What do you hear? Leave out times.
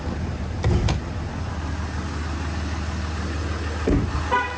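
Steady low hum.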